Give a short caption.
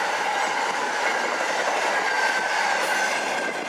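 Train horn sounding two long blasts for the grade crossing.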